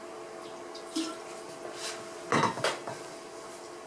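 A sharp clatter of something hard knocked or set down, about two and a half seconds in, followed by a couple of lighter knocks, over a faint steady hum. A smaller knock comes about a second in.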